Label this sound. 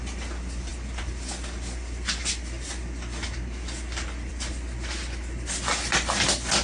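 clicks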